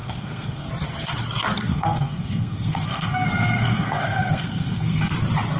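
Rolling pin working a ball of paratha dough on a stone board: scattered light clicks and knocks as the pin rolls and shifts, over a steady low hum.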